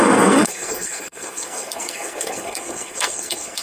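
A steady hiss cuts off abruptly well under a second in, leaving near silence. Near the end come a few faint clicks of a metal spoon against a steel mesh sieve as tomato puree is pressed through it.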